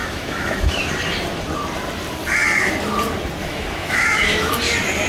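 A crow cawing: short harsh caws, two louder ones a couple of seconds apart with fainter calls before them.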